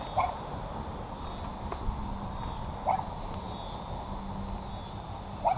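Dog barking: three single short barks about two and a half seconds apart, over a steady low rumble.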